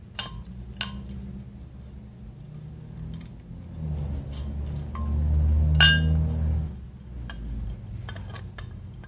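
Metal fan parts being handled on a work surface: two light clinks, a low handling rumble, then a sharper metallic clink that rings briefly about five and a half seconds in, followed by a few faint clicks.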